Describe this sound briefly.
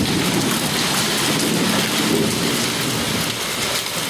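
Hail and heavy rain hitting pavement and tiles: a steady hiss of rain with many sharp little ticks of hailstones striking.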